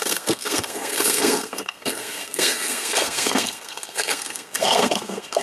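Packing tape on a cardboard box being scraped and slit open with a small hand tool: irregular scratchy strokes with cardboard crackling and a few sharp clicks.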